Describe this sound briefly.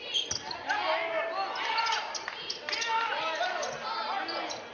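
Live basketball play in a school gym: the ball bouncing on the hardwood floor under overlapping shouts and chatter from players, coaches and spectators.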